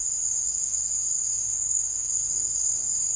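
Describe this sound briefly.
Loud, steady, high-pitched shrilling of a chorus of insects.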